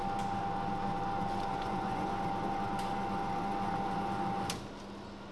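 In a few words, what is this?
meat grinder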